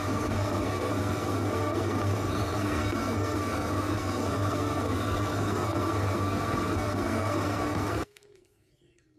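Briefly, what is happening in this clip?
Kenwood stand mixer motor running with its dough hook working flour into a crumbly dough.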